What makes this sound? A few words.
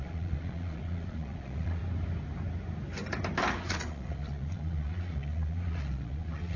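car door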